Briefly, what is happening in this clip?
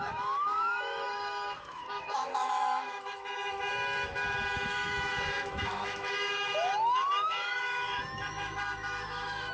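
Police car sirens sounding together as the cruisers pass: pitch sweeps falling over and over, broken by short blasts of a steady horn-like tone.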